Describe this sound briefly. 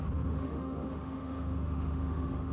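Passenger ferry's engines running steadily underway.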